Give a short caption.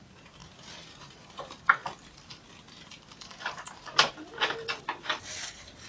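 Grasscutters (greater cane rats) feeding on fresh grass stalks and leaves.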